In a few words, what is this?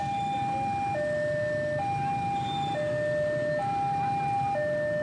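crossing alarm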